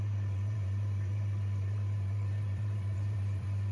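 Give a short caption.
Beko washing machine giving a steady, even low hum while its drum stays still, with no changes or breaks.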